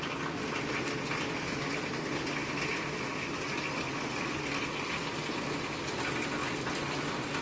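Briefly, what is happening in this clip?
Steady rain falling on wet pavement and puddles, with a low, steady mechanical hum underneath.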